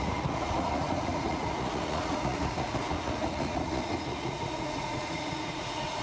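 Loco-hauled intercity train of Mark 3 coaches rolling past, running under caution: a steady rumble of wheels on the rails with a light clickety-clack and a faint steady hum.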